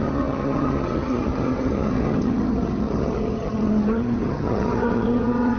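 Sport motorcycle engine running at steady part throttle, heard from the rider's seat over wind and road noise. Its note sags slightly as the bike slows, breaks briefly about three and a half seconds in as it shifts down from fifth to fourth gear, then climbs again.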